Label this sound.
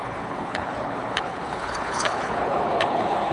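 footsteps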